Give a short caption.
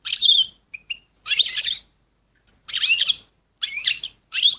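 A female European goldfinch calling in breeding condition.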